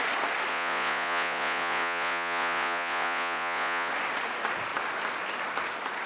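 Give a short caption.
Audience applauding.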